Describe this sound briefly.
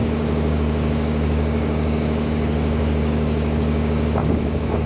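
Engine of a small motorboat running steadily under way, an unbroken low drone with a thin high whine above it.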